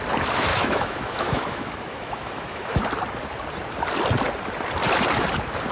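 Shallow river rushing over a rocky shoal, a steady wash of water noise that surges louder a few times, with wind buffeting the microphone in low thumps.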